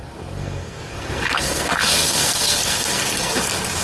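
Water-filled long balloons bursting under a car's tyre: two sharp pops about half a second apart, then water spraying and splashing across the asphalt, over the low rumble of the car rolling in.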